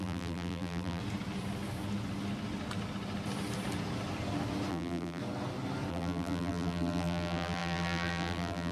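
Boat engine running steadily, with an engine note rising in pitch and growing a little louder over the last few seconds.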